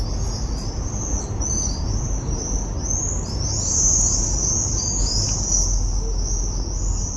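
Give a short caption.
Steady high chirring of insects, swelling and fading in waves, over a low rumble.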